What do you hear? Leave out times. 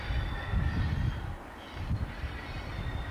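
Class 37 diesel locomotive and its coaches moving away round a curve: the English Electric V12 diesel engine gives a low rumble, with high-pitched wheel squeal on the curve coming and going.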